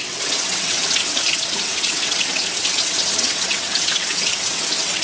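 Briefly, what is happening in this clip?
A small bird chirps a few times over near-quiet.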